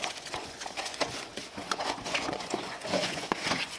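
Rustling and small clicks of items being rummaged through inside a fabric duty bag, with the handling of a small cardboard medicine box as it is lifted out.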